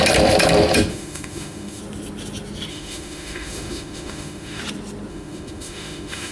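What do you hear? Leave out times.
Juki DU-1181N walking-foot industrial sewing machine, driven by a servo motor, stitching through leather and upholstery fabric. It runs in several bursts of rapid, even needle strokes.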